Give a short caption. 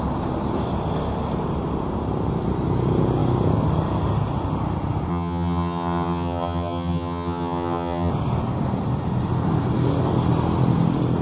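Road traffic on a city street.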